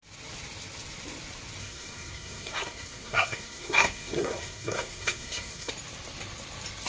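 About five short animal calls in quick succession, each bending in pitch, over a faint steady background, followed by a few light clicks.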